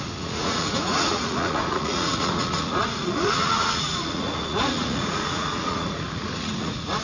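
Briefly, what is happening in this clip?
Many motorcycle engines idling and being blipped at once, overlapping short revs rising and falling in pitch.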